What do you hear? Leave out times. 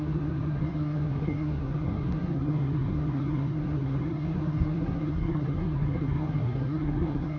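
Steady low engine hum, running at a constant speed without change.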